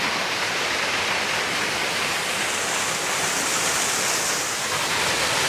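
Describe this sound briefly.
Steady rush of a mountain stream and small waterfall pouring through a rocky gorge.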